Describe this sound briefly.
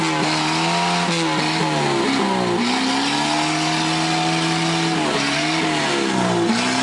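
Old flat-fender Jeep's engine revving under load as the Jeep crawls through deep mud, its pitch climbing, holding and dipping several times with the throttle.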